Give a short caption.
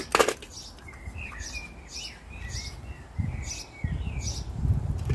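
Small birds chirping and twittering over and over.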